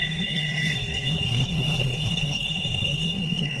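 Audio rendition of the 1977 Wow! radio signal played back: a deep rumbling, rattling noise with steady high-pitched squeaking whistle tones above it. One of the tones stops about a second in.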